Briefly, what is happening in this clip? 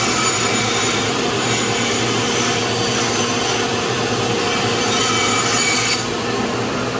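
Band saw running, its blade cutting through a cedar board with a steady whine and rasp; the higher hiss drops away and comes back a few times as the cut goes on.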